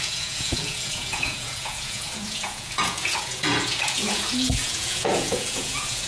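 Kitchen clatter: about five separate knocks and clinks of dishes and containers being handled, the loudest near the middle and towards the end, over a faint steady hum.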